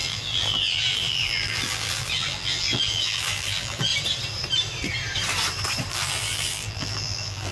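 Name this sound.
animal call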